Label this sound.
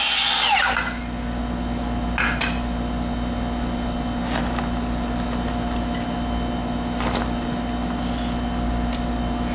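circular saw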